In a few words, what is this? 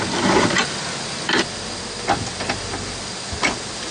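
bus bar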